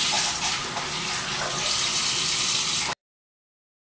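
Bathroom sink faucet running in a steady stream, as face cleanser is rinsed off; the sound stops abruptly about three seconds in.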